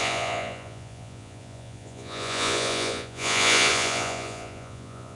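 A man breathing hard while straining in a flexed bodybuilding pose: one loud breath at the start, then two more back to back in the middle.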